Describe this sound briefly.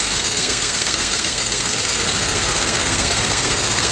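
Inline three-cylinder Lego vacuum engine running, its plastic parts clattering over a steady rush of air.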